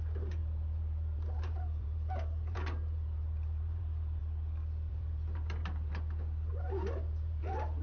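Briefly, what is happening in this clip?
Flatbed trailer strap winch being cranked tight with a winch bar: the ratchet pawl clicks irregularly, a few clicks with each pull on the bar. Under it runs the steady low drone of an idling truck engine.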